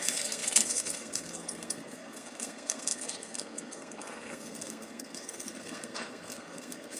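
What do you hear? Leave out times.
Baking paper crinkling and rustling as it is cut, folded and pressed into a round metal cake tin, with a few sharp clicks and knocks from the tin and scissors.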